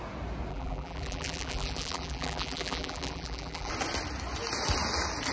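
Plastic packet of dried nurungji (scorched rice) crinkling as it is handled and poured into a small camping pot, starting about a second in with many small crackles.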